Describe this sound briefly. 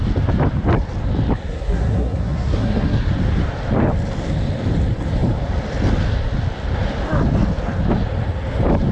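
Wind buffeting the microphone of a skater racing on inline speed skates, over the rumble of the skate wheels on asphalt, with occasional brief knocks.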